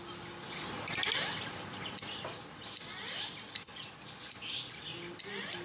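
A flock of Fischer's lovebirds in a cage giving short, shrill chirps. A quick run of calls comes about a second in, then single calls follow every half second to a second.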